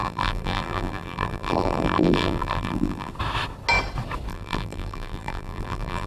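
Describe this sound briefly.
Spoon and fork scraping and clicking against china plates during a meal, with rubbing noise close to the microphone.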